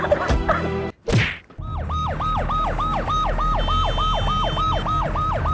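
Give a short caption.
A loud thump and a whoosh.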